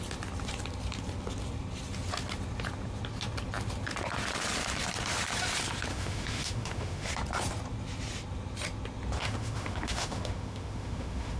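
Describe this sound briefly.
Clear plastic wrap crinkling and tearing as it is peeled off a plastic food tray. It comes as scattered sharp crackles.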